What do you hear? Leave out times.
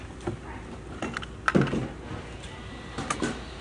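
Outdoor play-area ambience: scattered knocks and clacks of toys being handled.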